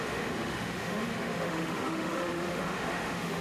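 WMATA 6000-series subway car standing at the platform with its doors open, its onboard equipment running with a steady hum and rumble.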